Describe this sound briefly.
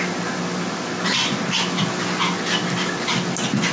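A toy poodle and a kitten playing: faint, short scuffling and breathing sounds.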